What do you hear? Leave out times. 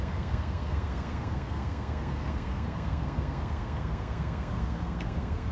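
Steady outdoor street ambience.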